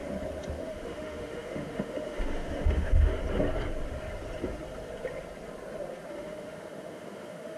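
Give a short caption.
Underwater referee horn in a pool, heard underwater.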